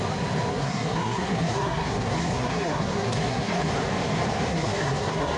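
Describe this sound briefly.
Naples Metro Line 1 train running between stations, heard from inside the train: a steady rumble of wheels on rail, with a thin high whine that creeps slightly up in pitch.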